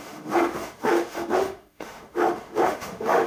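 Pencil drawing lines on paper over a wooden drawing board: a run of short scratching strokes, about two a second, with a brief gap about halfway.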